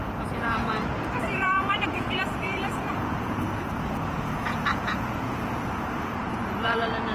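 Short snatches of indistinct women's chatter over a steady background hum of city traffic, with a few light clicks about four and a half seconds in.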